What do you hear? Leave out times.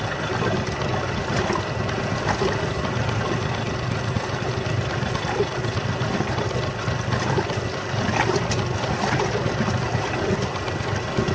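Steady wind and water noise around a small fishing boat on open water, with a faint steady high tone and scattered small clicks and knocks.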